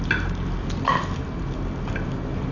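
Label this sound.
cooking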